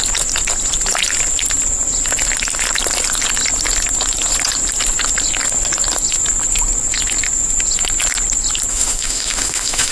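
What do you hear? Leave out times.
Fish flapping and splashing in a shallow muddy puddle, a scatter of wet slaps and clicks, over a steady high-pitched insect drone.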